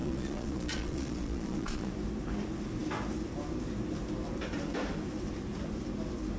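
Long metal kebab skewers clinking against steel as tomato halves are threaded onto them: a few scattered clinks, the sharpest about five seconds in, over a steady low kitchen hum.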